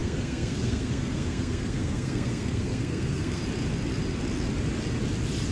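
Steady low roar of water pouring over a dam spillway close by, with no let-up.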